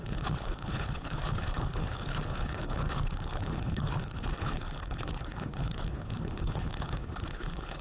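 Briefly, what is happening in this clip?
Bicycle riding over a rough, overgrown dirt track through tall grass: a steady rushing noise of tyres, grass and wind on the microphone, with scattered clicks and rattles from the bike.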